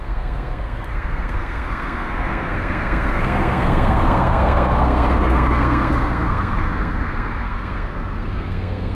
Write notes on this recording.
Next to the reservoir, Traffic sound, Bird sound, Helicopter